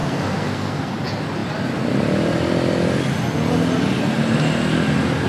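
City street ambience: a steady hum of road traffic, with a vehicle passing closer and a little louder from about one and a half seconds in.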